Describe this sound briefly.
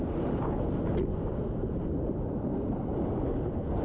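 Heavy, steady rumble of wind and rushing water on a GoPro's microphone as a surfboard planes across a wave.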